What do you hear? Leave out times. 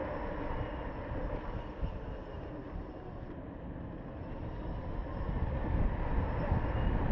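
Electric scooter riding at speed: wind rushing over the microphone and tyre rumble, with a faint whine from the electric motor that rises and falls with speed.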